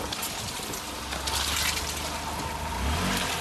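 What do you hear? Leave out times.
Daihatsu Mira ES's small three-cylinder engine running at low revs as the car creeps along an off-road track, its note wavering a little, with short stretches of rushing, splashing noise from the wheels.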